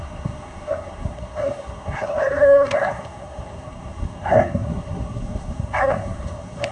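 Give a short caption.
Hunting hound giving tongue on a hare's trail.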